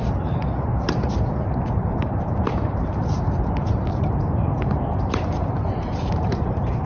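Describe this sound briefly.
Tennis ball struck by a racket in a practice rally on a hard court.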